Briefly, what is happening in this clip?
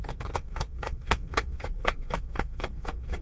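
Tarot deck being shuffled by hand.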